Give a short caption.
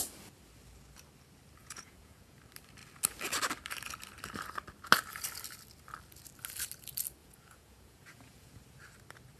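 Glossy slime being squeezed and pulled apart by hand, making sticky snapping and tearing sounds.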